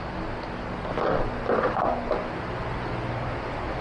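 A few short clicks and knocks from handling a cordless impact wrench and its parts, bunched between about one and two and a half seconds in, with one faint tick near the end.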